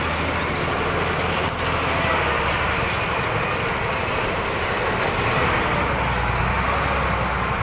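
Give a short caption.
Engine of a modified log truck loaded with acacia wood, running steadily under load as it climbs a muddy track.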